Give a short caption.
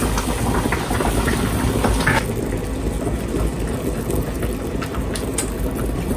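Beaten egg sizzling in an oiled frying pan as a rolled omelette cooks, with small clicks and scrapes of wooden chopsticks and a wooden spatula against the pan.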